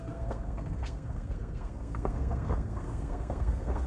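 A Mitsubishi L200 pickup converted to electric drive, rolling slowly over rough ground and heard from inside the cab. There is a low rumble with scattered light knocks and clunks, and no engine running.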